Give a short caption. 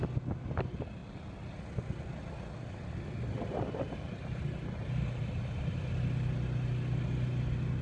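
ATV engine running steadily as it rides along a bumpy dirt trail, a constant low drone.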